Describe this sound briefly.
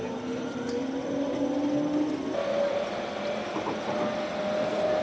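Electric commuter train's traction motors whining, several tones rising together in pitch as the train picks up speed.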